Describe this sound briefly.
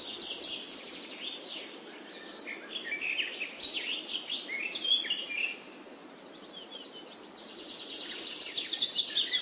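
Birds singing.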